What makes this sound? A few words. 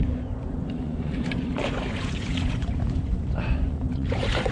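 water splashing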